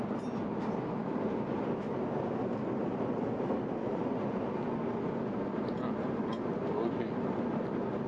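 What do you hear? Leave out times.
Steady cabin roar of an Airbus A350-900 airliner in flight, with a few light clicks of a fork on tableware.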